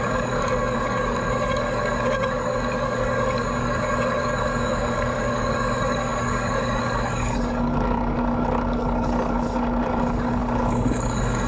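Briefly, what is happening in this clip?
Drill press motor running steadily while a freshly resharpened twist drill bit cuts into rusty square steel tubing, a steady whine with several held tones.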